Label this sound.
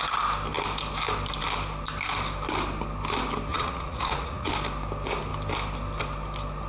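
chewing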